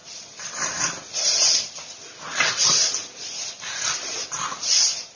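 A pug huffing and snorting through its nose in short, noisy bursts, about one or two a second, as it noses at something on the floor.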